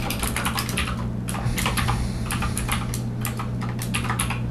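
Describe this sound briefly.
Computer keyboard being typed on in irregular runs of key clicks, with short pauses between runs, over a steady low hum.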